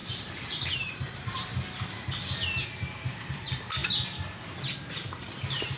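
Small birds chirping: short falling calls, about one a second, over a steady low hum, with a single sharp click about three and a half seconds in.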